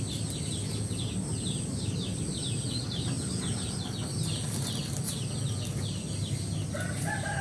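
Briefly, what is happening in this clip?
Rural yard ambience: a steady high-pitched insect drone.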